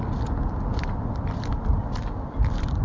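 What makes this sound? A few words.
footsteps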